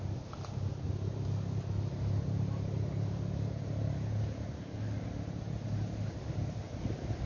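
Low, steady engine drone, like a motor vehicle running, loudest through the middle and easing slightly toward the end.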